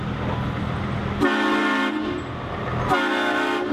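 Scania truck's air horn sounding two short blasts of several tones together, a little under a second apart, over the steady running of its diesel engine.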